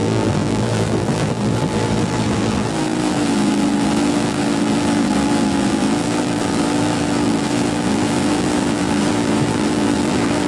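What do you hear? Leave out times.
A Hydrodyne ski boat's V8 engine running steadily under way.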